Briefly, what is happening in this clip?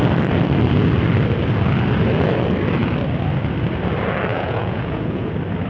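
F-35C Lightning II jet engines: a steady high-pitched turbine whine at ground power.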